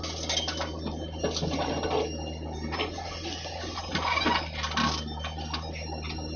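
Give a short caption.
Diesel engines of a backhoe loader and a tractor running steadily as a low hum, with scattered clatters and knocks through it as the backhoe digs and tips soil into the tractor's trolley.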